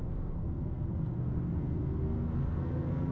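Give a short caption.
Toyota GR Yaris's turbocharged 1.6-litre three-cylinder engine heard from inside the cabin, running steadily under road and tyre noise on the freshly dyno-tuned car. The engine note rises several times as the car accelerates.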